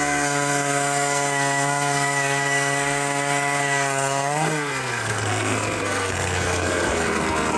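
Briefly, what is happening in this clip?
Gas-powered ice auger engine running at low speed.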